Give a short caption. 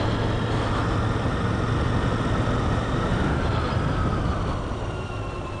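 Motorcycle engine running while riding along a winding road, its pitch rising and falling with the throttle. Late on, the engine pitch climbs sharply in a quick rev, the loudest moment.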